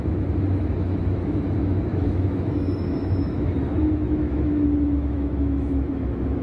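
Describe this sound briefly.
MTR Island Line M-Train braking to a stop in a station: steady running noise with a whine falling in pitch as it slows.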